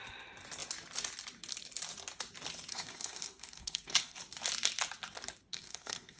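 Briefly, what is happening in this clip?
Foil wrapper of a Pokémon trading-card booster pack being crinkled and torn open by hand.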